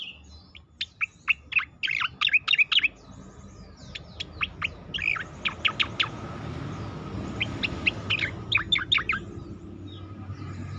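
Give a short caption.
Striated grassbird (cica koreng) singing.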